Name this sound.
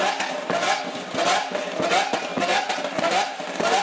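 car exhaust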